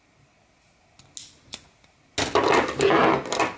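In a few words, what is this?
folding knife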